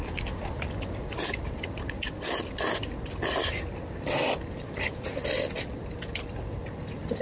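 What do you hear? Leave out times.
Close-up eating sounds: a person chewing and biting a home-made kongguksu noodle meal, with scattered short crunches, slurps and clicks.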